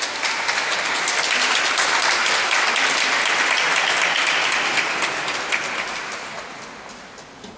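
Audience applause, a dense patter of clapping that rings in a large church's reverberation and dies away over the last few seconds.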